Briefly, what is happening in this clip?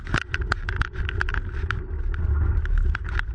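Bicycle rolling along a snow-covered road, picked up by a camera mounted low on the bike: a steady low rumble of tyre and wind noise with constant small rattles and clicks.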